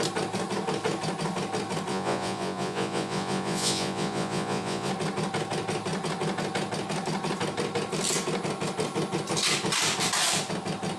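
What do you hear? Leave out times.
CNY E900 computerized embroidery machine stitching a design, a rapid steady run of needle strokes. A few sharp clicks punctuate it.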